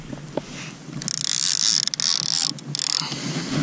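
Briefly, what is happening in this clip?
Overhead fishing reel being worked against a hooked fish, a steady mechanical whirr.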